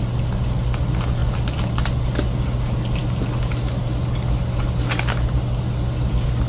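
A staple remover prying staples out of a paper journal page: a few light clicks and paper handling, clustered around one and a half seconds in and again about five seconds in, over a steady low hum.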